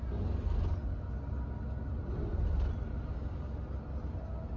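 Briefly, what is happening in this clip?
Volvo B9R coach cruising on the highway, heard from inside the cabin.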